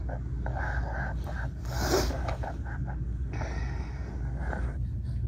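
A baby's breathing noises and small sounds, with one brief louder noise near the middle, over a steady low room hum.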